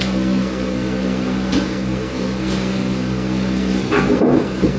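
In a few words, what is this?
kitchen cabinet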